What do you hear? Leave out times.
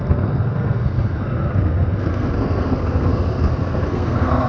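2001 Honda CR125R two-stroke single-cylinder motocross engine, the throttle repeatedly opened and shut so the engine note climbs and drops over and over.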